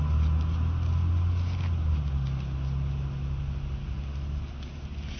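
A low, steady engine drone, like a motor vehicle running nearby, whose pitch drops slightly about one and a half seconds in. A few faint clicks come near the end.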